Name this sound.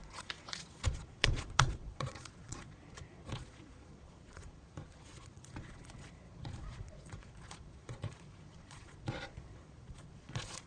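slime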